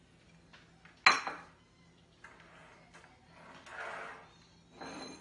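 Kitchen metalware clattering: one sharp, ringing metallic clank about a second in, then two softer scraping rustles as a wire cooling rack on a baking sheet is shifted on the counter.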